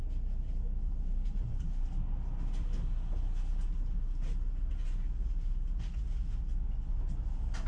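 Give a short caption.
City bus running, a steady low engine and road rumble heard from inside.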